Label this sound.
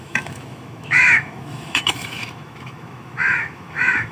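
crow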